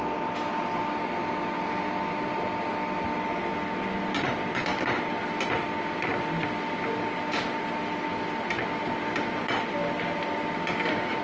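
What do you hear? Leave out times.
Sliced onions frying in ghee in a steel pan, a steady sizzle.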